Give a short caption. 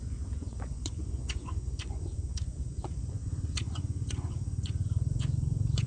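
Eating sounds.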